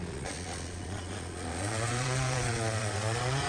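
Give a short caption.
Chainsaw cutting through a fallen tree trunk, its engine note rising and dipping as the chain bites and eases.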